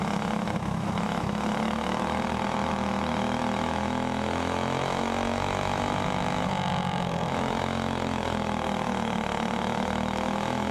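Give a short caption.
Onboard sound of a dirt-oval racing kart's engine running hard and continuously.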